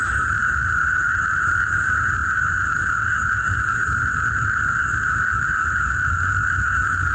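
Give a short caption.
Dense, unbroken chorus of calling frogs held at one steady high pitch, with a low steady rumble underneath.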